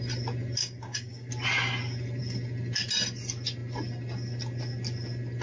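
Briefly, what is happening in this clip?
Spoons and cutlery clinking against ceramic plates as people eat: a handful of sharp clinks.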